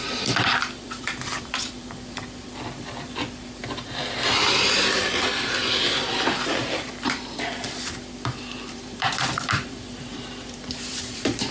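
Light clicks and taps of sewing tools and fabric being handled on a work table, with a rustling, rubbing stretch midway, over a faint steady hum.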